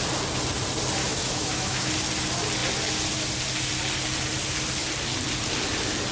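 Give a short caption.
Water from a Washworld Profile MAX car-wash gantry pouring and spraying onto the car, heard from inside the cabin.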